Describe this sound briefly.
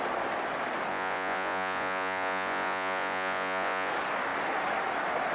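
Spectators at a football match shouting in reaction to a shot on goal.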